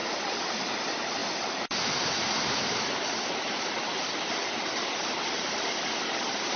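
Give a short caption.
Steady rush of water from a cascading waterfall, broken by a few abrupt cuts.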